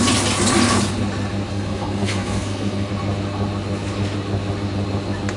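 Kitchen tap running for about a second and a half, then shut off, over a steady low hum.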